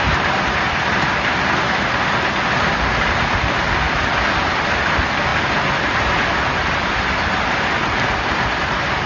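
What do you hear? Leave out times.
Steady rainfall, an even hiss with no breaks, over a low rumble underneath.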